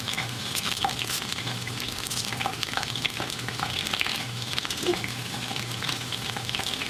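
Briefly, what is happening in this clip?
Battered fish strips frying in hot oil in a skillet: a steady crackling sizzle made of many small, quick pops.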